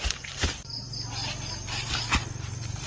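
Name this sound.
insect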